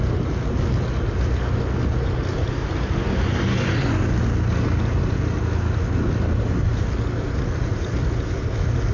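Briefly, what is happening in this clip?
Motorbike engine running steadily under a low rumble of wind and road noise on a helmet or bike-mounted microphone.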